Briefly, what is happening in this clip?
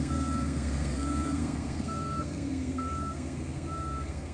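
Diesel wheel loaders working a stockpile, engines running with the load rising and falling several times.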